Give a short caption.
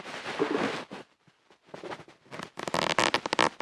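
Close rustling and crinkling of a paper valentine card being handled, in two bursts.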